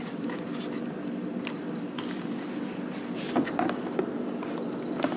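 Handling noise as a handheld camera is moved: two clusters of sharp clicks and taps, about three and a half and about five seconds in, over a steady low hum.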